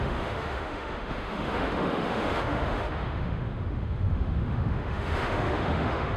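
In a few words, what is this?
ocean waves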